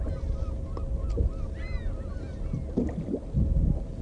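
Wind and water around an open fishing boat make a steady low rumble, with a faint steady hum under it. Scattered short bird calls come and go throughout.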